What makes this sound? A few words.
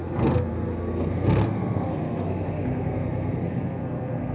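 tractor engine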